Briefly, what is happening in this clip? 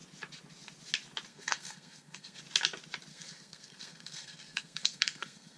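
A cardboard-backed plastic blister pack crackling and tearing as it is pried open by hand, in irregular sharp crinkles and rips.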